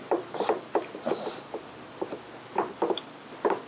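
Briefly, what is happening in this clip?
A Boston terrier's paws and claws tapping and scraping on a wooden puzzle board and its wooden pieces: irregular light knocks, about a dozen, spaced unevenly.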